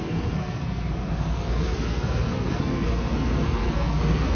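Street traffic: a steady rumble and hiss of cars passing on the road, growing louder near the end.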